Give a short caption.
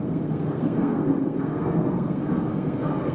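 Steady, dense roaring noise from the soundtrack of a volcano-themed video art installation, played over speakers in the projection room.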